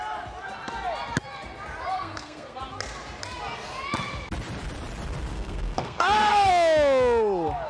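Gym chatter with the sharp smack of a volleyball spike about four seconds in, then a loud shout sliding down in pitch for about a second and a half.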